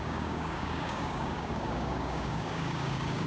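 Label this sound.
traffic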